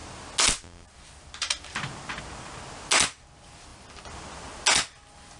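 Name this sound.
air rifle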